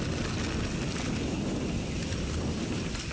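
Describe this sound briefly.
Mountain bike running fast down a dirt trail.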